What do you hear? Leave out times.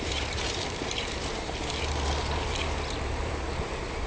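Wind rushing over the microphone of a bicycle-mounted camera, with a low rumble from the ride along an asphalt path.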